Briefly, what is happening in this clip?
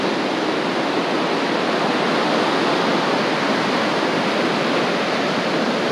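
Ocean surf washing onto a beach: a steady rushing hiss.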